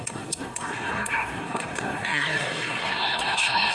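Outdoor crowd voices mixed with high calls that slide down in pitch, many of them overlapping in the second half, along with a few sharp clicks.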